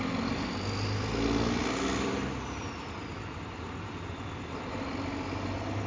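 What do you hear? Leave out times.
Road traffic going past.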